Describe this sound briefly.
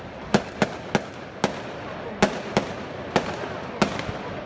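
Aerial firework shells bursting overhead during a display.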